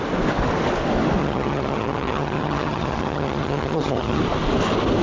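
Sea waves washing against shoreline rocks, with wind buffeting the microphone.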